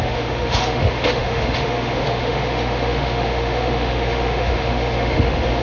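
Steady low machine hum in the room, with a few short crunches about half a second in as a chunk of cornstarch is bitten and chewed.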